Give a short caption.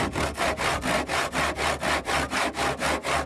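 Handsaw cutting across a timber beam along the marked line of a dovetail, in fast, even back-and-forth strokes.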